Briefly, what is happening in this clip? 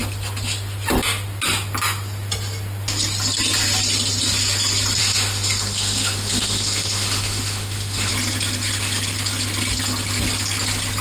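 A few sharp knocks.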